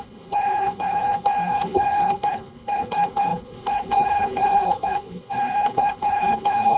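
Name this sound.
Morse code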